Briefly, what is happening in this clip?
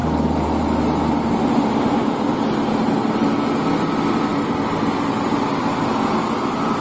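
Diesel engine of a Hino tractor unit hauling a loaded container, running steadily under load as the truck climbs a steep hill and comes past close by, with other road traffic.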